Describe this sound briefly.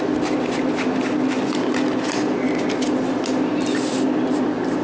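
A deck of tarot cards being shuffled and handled by hand.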